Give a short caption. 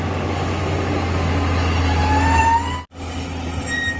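JCB JS215 tracked excavator's diesel engine running steadily under load while the hydraulics work the boom and bucket.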